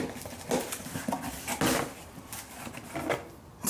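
A blade slitting packing tape on a cardboard box, then the flaps rustling open and metal food cans clinking together as they are lifted out: a string of separate clicks and scrapes.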